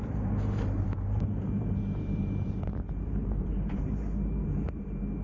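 Steady low hum and rumble inside a Shinkansen carriage, with a few light knocks.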